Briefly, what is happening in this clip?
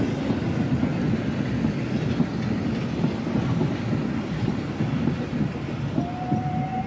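Heritage train of old wooden passenger coaches rolling past, their wheels clattering over the rail joints, the sound fading as the train draws away.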